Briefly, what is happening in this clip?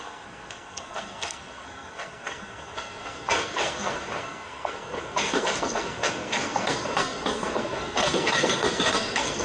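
Tobu 100 series 'Spacia' electric limited-express train pulling away and running past.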